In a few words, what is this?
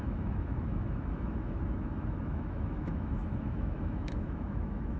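car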